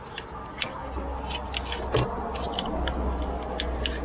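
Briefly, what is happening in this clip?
Small toy cars clicking and clattering against one another as hands rummage through a cardboard box of them.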